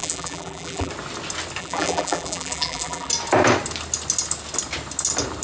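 Light kitchen clatter: scattered faint clicks and taps with a few louder knocks, the loudest about three and a half seconds in.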